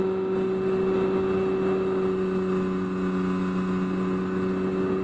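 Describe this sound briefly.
Motor and propeller of an FPV model aircraft running at a steady cruise, heard from the onboard camera as a constant droning hum.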